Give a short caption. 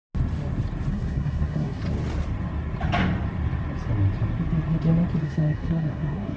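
Passenger lift climbing inside the Eiffel Tower, heard from inside the cabin: a steady low rumble and hum.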